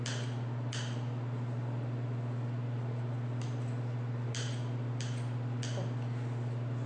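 Scissors snipping khubz flatbread into small pieces over a pot: about six short, crisp snips, irregularly spaced, over a steady low hum.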